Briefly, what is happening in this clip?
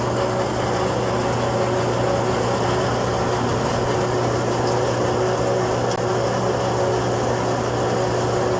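Peanut thresher running at a steady, unchanging hum while it threshes dried peanut plants, with several steady tones over a constant low drone.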